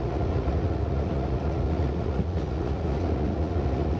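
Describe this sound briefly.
Cab of an LDH1250 diesel-hydraulic locomotive under way: a steady engine and transmission drone with running noise from the track.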